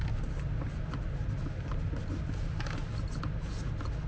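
Scattered soft clicks and light knocks of a plastic control box and its cables being handled and turned over, over a low steady hum.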